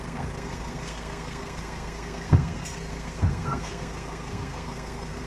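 Caterpillar 434E backhoe loader's diesel engine idling steadily, with two brief low knocks about a second apart near the middle.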